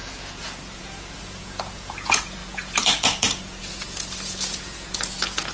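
Small objects handled on a tabletop: a few sharp clicks and taps, loudest in a quick cluster about three seconds in, with more light ticks near the end.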